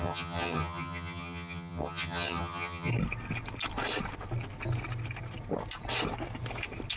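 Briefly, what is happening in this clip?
Close-miked eating: a person chewing and smacking with the mouth open, taking in boiled dumplings from broth and slices of braised pork belly, with sharp irregular clicks of chopsticks and mouth noises throughout.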